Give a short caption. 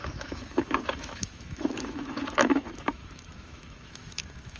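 Irregular clicks and clacks of freshwater clam shells being placed, knocked together and shifted on a wire grill over charcoal.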